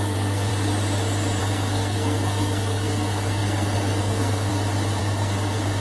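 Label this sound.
lathe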